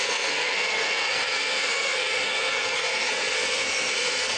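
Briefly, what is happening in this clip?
Gulfstream II's two Rolls-Royce Spey turbofan engines running at taxi power: a loud, steady jet roar and whine, with several high tones drifting slowly in pitch.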